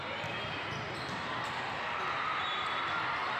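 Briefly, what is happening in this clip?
Steady din of a big indoor volleyball venue: many overlapping voices calling and chattering, with volleyballs bouncing and being struck.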